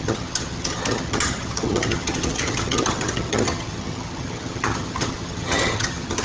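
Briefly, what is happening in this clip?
Fingers scratching and tapping on a woven wicker lampshade: irregular dry clicks and scrapes, over a steady low hum.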